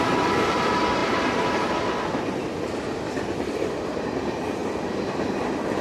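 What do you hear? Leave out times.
Freight train passing at speed.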